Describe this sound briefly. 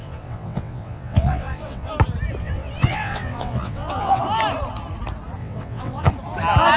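Volleyball being played.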